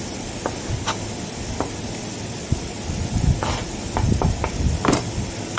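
Kitchen knife chopping sliced ham on a cutting board: irregular knocks of the blade on the board, a few at first and coming thicker in the second half.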